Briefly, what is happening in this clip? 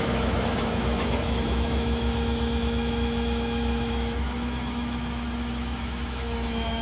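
Ford F-550 rollback tow truck running with its hydraulic pump driving the flatbed bed as it tilts down and slides back onto the frame. A steady mechanical whine over the engine's running, stepping to a new pitch several times as the bed moves.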